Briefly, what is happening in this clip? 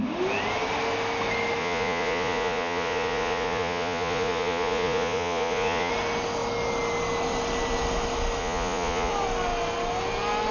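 A Bosch plunge router and a Bosch GAS 15 PS wet/dry extractor start together, because the extractor switches on automatically through its power-tool socket. They run with a steady high whine over a rush of suction air, and wavering tones come in as the router bit cuts the wooden frame.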